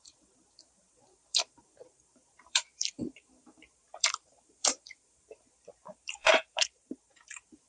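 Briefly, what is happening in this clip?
Close-up mouth sounds of someone chewing barbecued pork ribs: irregular wet smacks and clicks, a few of them sharper and louder.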